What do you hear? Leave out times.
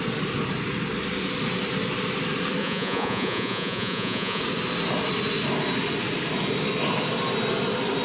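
CNC router machinery running steadily: an even hiss with a constant mid-pitched hum.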